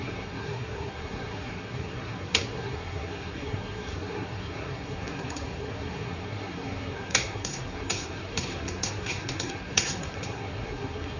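Metal tongs and mussel shells clinking against a ceramic serving bowl and a metal pan as mussels are set around the pasta. There is one clink about two and a half seconds in, then a quick run of clicks and clinks in the second half, over a steady low hum.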